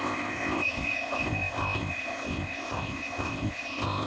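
Electric hand mixer running at a steady speed, its beaters whirring through creamy cake batter in a glass bowl, with a constant high motor whine over a low hum.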